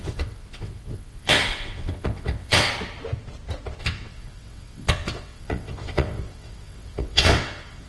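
Plastic push-in retainers being pried out of a plastic engine-bay cover with a flathead screwdriver: a run of sharp clicks and snaps, the loudest about one and a half seconds in, about two and a half seconds in and near the end, with small ticks and scrapes of the screwdriver between.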